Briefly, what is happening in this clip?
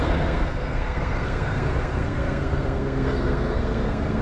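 Motorcycle engine heard from the rider's seat at road speed, with wind rushing over the microphone.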